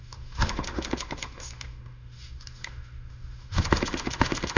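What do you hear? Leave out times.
M17B miniature single-cylinder gas engine being flicked over by its flywheel to start, its exhaust packed with fiberglass and steel wool.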